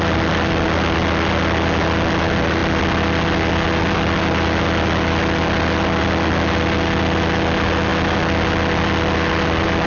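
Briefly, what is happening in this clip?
Rotec Rally 2B ultralight's two-stroke engine and propeller running steadily in flight, loud and close to the onboard camera, with no change in pitch.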